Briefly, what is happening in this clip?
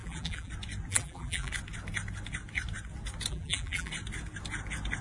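A squirrel gnawing and chewing a carrot: faint, quick, irregular crunching clicks that keep going with only short pauses.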